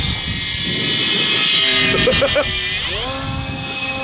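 Electric motor and propeller of a Durafly Goblin Racer RC plane whining in fast flight: a steady high-pitched whine that drops sharply in pitch about three seconds in and carries on at a lower pitch.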